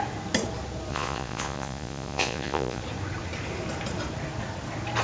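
About six light, scattered clicks and taps as fried rice-flour nachos are lifted from a steel wok and dropped into a steel bowl, metal and crisp chips knocking against the steel, over a faint steady hiss.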